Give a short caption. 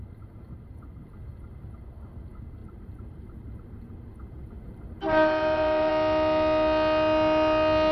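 Train horn sounding three long blasts.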